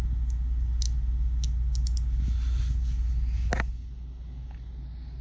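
A steady low rumble, which drops away about four seconds in, with a few scattered light metallic clicks from a Matco quarter-inch indexable ratchet being turned over in the hand. The sharpest click comes just before the rumble drops.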